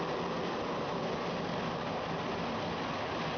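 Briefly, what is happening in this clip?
RS-25 liquid-fuel rocket engine in a static test firing: a loud, steady, unbroken rush of noise that holds the same level throughout.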